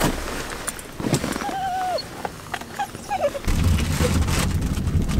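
Wood fire crackling and popping in a small sheet-metal wood stove, with a low rumble of flame from about three and a half seconds in. A brief high whine and a few short chirps come about one and a half seconds in.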